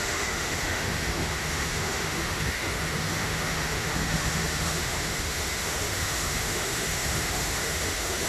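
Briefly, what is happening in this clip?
Steady rush of water falling down the sheer walls of a 64-foot fountain wall into the pool at its base.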